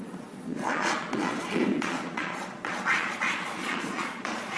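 Chalk writing on a blackboard: a run of short scratchy strokes with a few sharp taps as the letters are formed.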